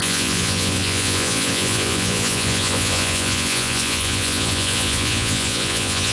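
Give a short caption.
Sliced potatoes sizzling in hot cooking oil in a pan, a steady hiss, while a spatula spreads and turns them.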